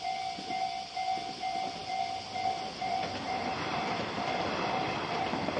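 Level-crossing warning bell ringing in a steady repeat, about two strokes a second. A diesel railcar approaches and runs through the crossing, its rumble and wheel clatter building from about halfway in.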